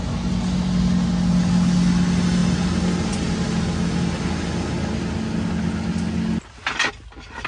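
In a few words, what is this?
car engine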